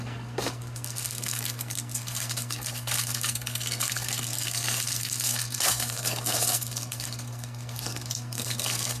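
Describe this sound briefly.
Plastic wrapping of a baseball-card hanger box being torn open and crinkled by hand, in irregular crackles.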